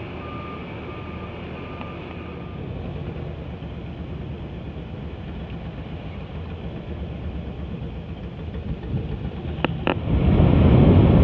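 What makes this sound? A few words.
backup alarm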